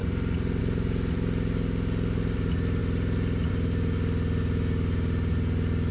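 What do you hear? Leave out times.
Škoda 120's rear-mounted four-cylinder engine running through a homemade exhaust, heard at the tailpipe.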